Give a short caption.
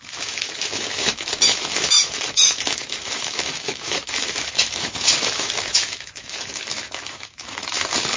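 Pet bird squeaking in several runs of short, high-pitched calls, over steady crinkling and rustling as a rolled diamond painting canvas is opened out.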